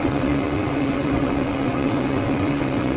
Sound effects > Objects / House appliances
Air Fryer 01
For this sound I placed a Zoom H4N multitrack recorder next to a large air fryer and turned said cooking device on.